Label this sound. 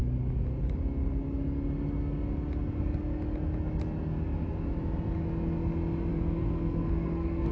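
car engine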